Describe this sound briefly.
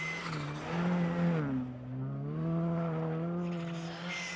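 A Skoda Fabia R5 rally car's turbocharged 1.6-litre four-cylinder engine is revved hard and shifted through the gears on several passes.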